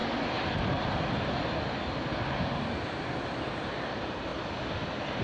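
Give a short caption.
Airbus A220-300's Pratt & Whitney PW1500G turbofans heard from behind during the landing rollout, a steady broad jet noise, with gusting wind on the microphone.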